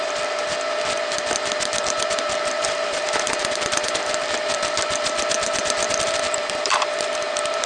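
Quarter-inch-drive ratchet clicking in quick runs as it works a 10 mm socket on a long extension to unscrew a diesel glow plug, with a sharper click about six and a half seconds in and another near the end. A faint steady whine runs underneath.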